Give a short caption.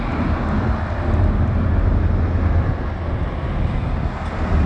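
Road traffic: double-decker buses and cars driving past, a continuous mix of engine hum and tyre noise.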